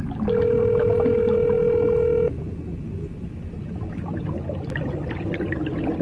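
Telephone ringback tone, the ringing a caller hears: one steady two-second ring, a pause of about four seconds, then the next ring starting at the end. A low rumble runs underneath.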